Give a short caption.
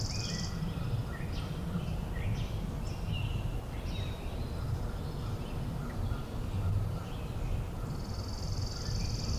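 Night-time cricket chorus.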